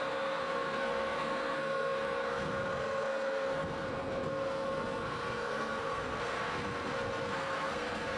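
Wood sawdust pellet line running: the electric motors of the belt conveyor, the feeder and the pellet mill, a steady whine over dense mechanical noise.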